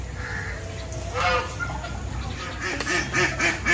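Domestic waterfowl calling: one call about one and a half seconds in, then a quick run of repeated calls, about five a second, near the end.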